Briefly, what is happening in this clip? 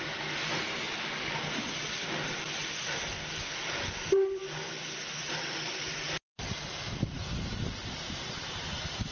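Rio Grande Southern No. 20 steam locomotive hissing steadily as steam vents from its open cylinder cocks.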